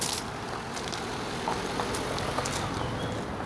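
Footsteps crunching on loose gravel at an irregular walking pace, with a low steady hum coming in about halfway.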